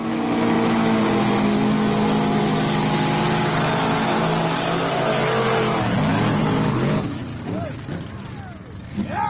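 Two off-road 4x4 trucks racing side by side through a mud bog pit, their engines revving hard and held at high rpm. The engine noise drops away about seven and a half seconds in.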